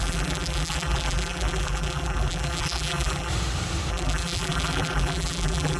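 Pork belly and wild garlic leaves sizzling steadily in a frying pan while being stirred with a wooden spatula, over a constant low rumble.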